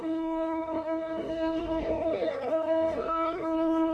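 Conch shell (shankha) blown in one long, steady note, sounded during a temple aarti lamp offering.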